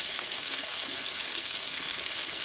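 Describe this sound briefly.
Rainwater runoff in a ravine, small streams pouring and splashing over rock in a steady hiss of falling water.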